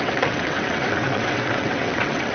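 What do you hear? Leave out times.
Leafy greens sizzling and crackling as they stir-fry in a hot oiled nonstick wok, with small spatters popping throughout and a spatula turning the vegetables against the pan.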